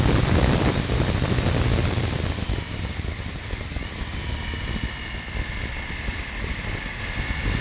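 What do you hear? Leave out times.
Triumph Tiger 955i's three-cylinder engine running under way, with heavy wind noise on a mirror-mounted microphone.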